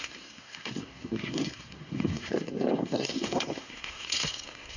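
A short-handled hand digging tool scraping and chopping into dry, crumbly soil while potatoes are dug out by hand, with loose earth crunching and scattering. There are a few sharp knocks in the last two seconds.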